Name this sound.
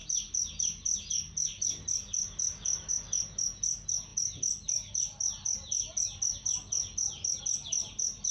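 cricket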